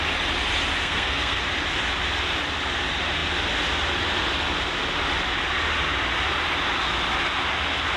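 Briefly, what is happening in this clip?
Safety valves of the LNER Peppercorn A2 Pacific steam locomotive 60532 Blue Peter blowing off as it approaches: a loud, steady hiss of escaping steam with no exhaust beat heard. The valves have lifted because the boiler is at full pressure.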